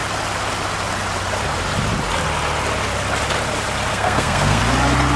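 UAZ Patriot SUV engine pulling the vehicle slowly through a muddy stream bed, the engine note climbing as it revs up near the end. Running and splashing water hisses under it throughout.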